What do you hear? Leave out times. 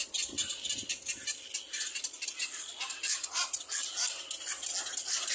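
Birds calling.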